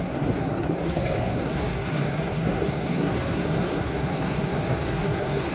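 Hot oil sizzling and bubbling in a kadhai as batter-coated potato sticks for French fries deep-fry, a steady hiss that flares up briefly about half a second in and again near the end as more pieces go in.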